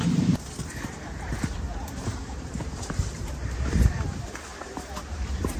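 Footsteps on a rocky hiking trail: a run of light, irregular taps of shoes on stone. A low rumble at the start cuts off suddenly after about half a second, and a short low burst comes about four seconds in.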